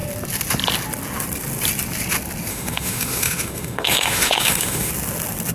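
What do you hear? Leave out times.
Dry, gritty concrete chunks being squeezed and crumbled by hand: a soft crunching with scattered sharp cracks as pieces break.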